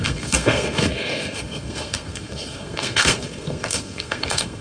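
Footy trading cards and their packaging being handled: scattered light clicks and rustles, with a sharper click about three seconds in.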